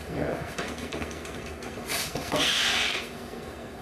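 Pencil strokes rubbing across sketch-pad paper: a faint one near the start, then a brief one and a longer, louder one a little after two seconds in.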